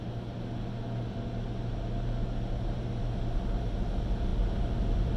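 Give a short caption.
Automatic car wash machinery running.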